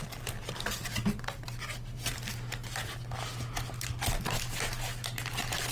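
Cardboard trading-card box being torn open and its foil-wrapped pack slid out: a run of small tears, scrapes and crinkles, busier about four seconds in.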